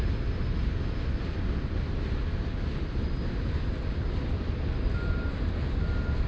Morasko, field road near train tracks - power generators
(binaural) recorded a few meters away from two commercial power generators. sounds of the nearby sewage system construction site.